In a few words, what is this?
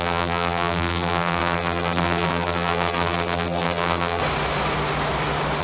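diesel railcar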